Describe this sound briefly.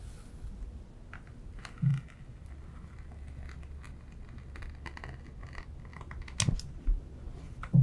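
Hair straightening iron worked close to the microphone.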